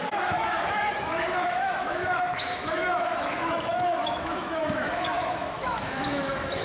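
Live basketball game sound in a gym: a basketball bouncing on the hardwood, short sneaker squeaks, and indistinct voices of players and spectators echoing in the hall.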